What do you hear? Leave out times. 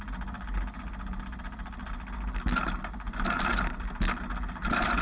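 Bicycle riding noise: a steady low rumble with several sharp knocks and rattles from the bike. The noise drops away.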